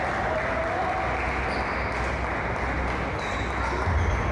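Table tennis rally: the ball clicking off the paddles and the table several times, over a steady din of crowd noise in a large hall.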